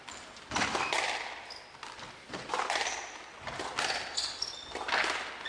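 Squash rally: the ball is struck with rackets and hits the court walls, giving sharp knocks about every second, some in quick pairs, with short high squeaks between the hits.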